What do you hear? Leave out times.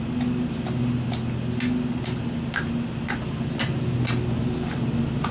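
Dog smacking its lips and tongue to work sticky spray cheese off the roof of its mouth.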